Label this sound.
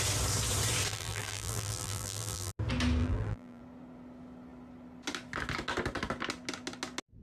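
running water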